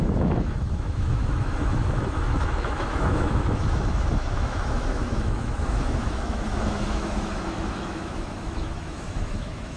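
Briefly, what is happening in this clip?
Wind buffeting the microphone while moving downhill.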